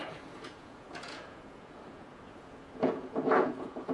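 Light clicks and taps of small plastic model parts being picked up and set down on a cutting mat. Near three and a half seconds in comes a louder cluster of scrapes and clacks as the screw cap of a glass bottle of liquid plastic cement is opened.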